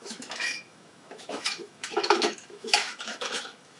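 A loose part rattling inside the extruded-aluminium case of a Pace MBT-250 rework station as the unit is tilted and rolled over: irregular light clicks and knocks, busiest in the second half.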